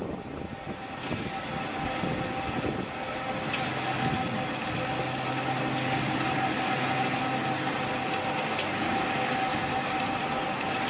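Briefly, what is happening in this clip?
22 kW nut butter grinding machine running steadily while grinding roasted hazelnuts into paste, with a constant high whine over its motor noise.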